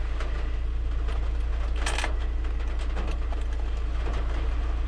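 Steady low background rumble, with a short rustling burst about two seconds in.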